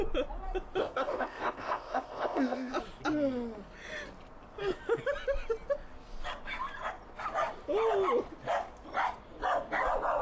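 A dog barking and yipping repeatedly, in short calls that come thicker in the second half.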